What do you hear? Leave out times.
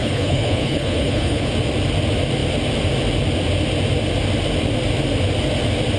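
Steady engine and airflow noise of an aircraft in flight, heard from inside the cockpit, unchanging throughout.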